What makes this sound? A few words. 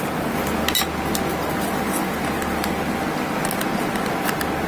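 hair trimmer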